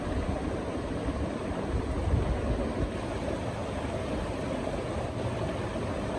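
Shallow, fast-flowing river rushing over rocks: a steady, even rush of water.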